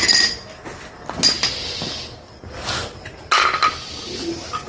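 Metal tools and car parts knocking and clinking in a few separate strikes, the sharpest about three and a half seconds in, during work on a rear drum brake.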